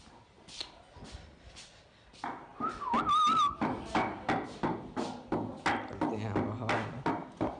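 A person whistling a short wavering note about two and a half seconds in. It is followed by a run of loud, quick, regular knocks, about three a second, with voice sounds mixed in.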